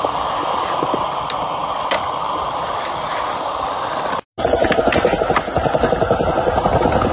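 Skateboard wheels rolling on smooth concrete, a steady rumble with a couple of sharp clicks. After a short break about four and a half seconds in, a louder, rougher clattering rumble of wheels rolling over paving slabs.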